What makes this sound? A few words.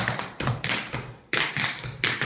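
tap dancing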